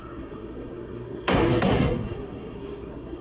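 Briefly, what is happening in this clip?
Steady background hum.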